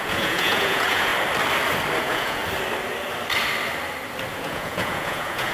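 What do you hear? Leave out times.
Cycle-ball play: a steady rushing hiss of hall noise broken by about five sharp knocks, the ball being struck by the bicycles' wheels.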